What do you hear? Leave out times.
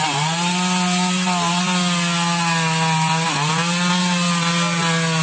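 Stihl two-stroke chainsaw running at high revs while cutting wood. Its pitch dips again and again as the chain bogs under load and climbs straight back.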